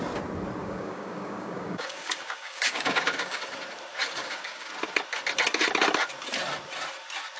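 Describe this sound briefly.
A steady low hum and hiss.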